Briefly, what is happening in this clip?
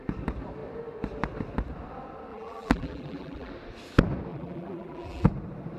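Boxing-gloved punches and shin kicks smacking into Muay Thai pads in a series of sharp slaps.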